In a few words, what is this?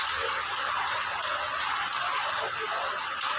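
screwdriver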